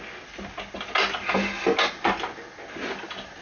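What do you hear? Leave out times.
A hinged wooden cabinet door being handled and moved on a wooden workbench: scattered knocks and clunks of wood.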